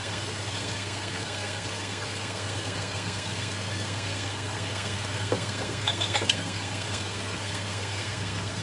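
Sauce simmering in a frying pan, an even hiss over a steady low hum, with a few light clicks of a metal spoon against the pan about five and a half seconds in.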